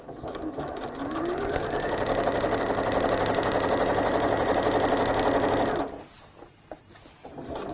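Electric sewing machine stitching a straight seam. The motor speeds up over about a second and runs fast and steady with a rapid needle rattle, stops about six seconds in, then starts again and speeds up near the end.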